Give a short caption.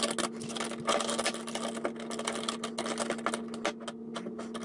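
Plastic lipstick tubes and lip pencils clicking and clattering against each other and against a clear acrylic organizer as they are packed in by hand. There are many quick taps throughout.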